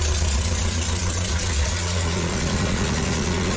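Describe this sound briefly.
Air-cooled VW Beetle flat-four engine running in a homemade ATV as it is driven slowly around a yard.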